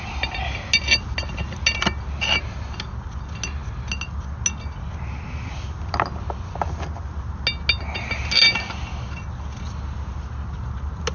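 Scattered light metallic clinks and taps of bolts and metal pump parts being handled and set in place while a jet pump is reassembled, with a few sharper knocks, the loudest about half a second in and again near the end.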